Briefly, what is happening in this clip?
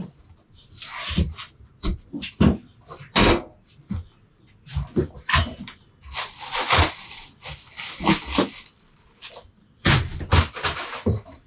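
Cardboard shipping box being opened and handled: flaps knocking and scraping, with bursts of rustling as the contents are moved about inside.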